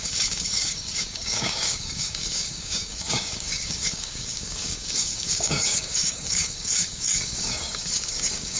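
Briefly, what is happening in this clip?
Wood fire crackling with many scattered sharp pops over a steady hiss, together with the rasp of hands and a knife blade scraping singed fur off a monkey carcass.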